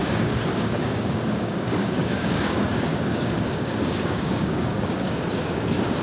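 Loaded open freight wagons rolling past on the rails, a steady heavy rumble of wheels on track. A few brief high-pitched squeals come through about halfway through.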